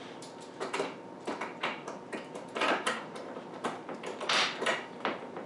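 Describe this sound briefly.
Oak face-frame boards and a metal hand clamp knocking and clicking on a wooden workbench as a joint is lined up and clamped. The knocks come as an irregular string of light ones.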